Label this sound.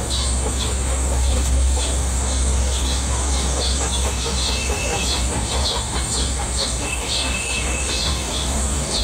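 bird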